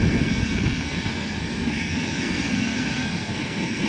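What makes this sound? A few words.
train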